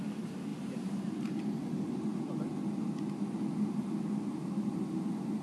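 Steady low cabin hum inside a Boeing 777-300ER as it taxis, the engines at low thrust.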